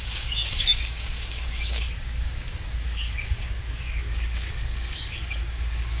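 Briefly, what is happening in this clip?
Open-field ambience: a steady low wind rumble on the microphone with faint scattered bird chirps and a few light clicks.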